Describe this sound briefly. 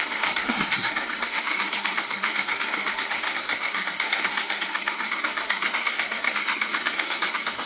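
Small experimental single-acting rotary-valve model steam engine running steadily, its steam exhaust beating in a fast, even chatter over a constant hiss.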